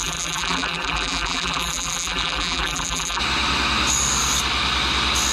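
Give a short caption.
1942 Cincinnati tool and cutter grinder running steadily.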